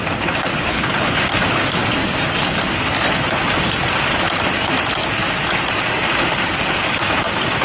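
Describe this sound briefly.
Rain falling, with irregular drops ticking sharply against the window.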